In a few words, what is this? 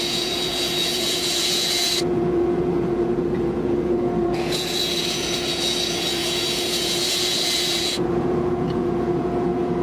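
miter saw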